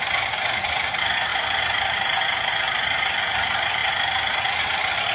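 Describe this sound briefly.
Simulated piston-engine sound from an RC model plane's onboard sound module, played through a small speaker. The engine note runs steadily and shifts in tone a few times.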